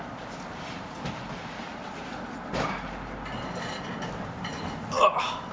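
Steady rumbling background noise, with a short exclamation from a person's voice about five seconds in.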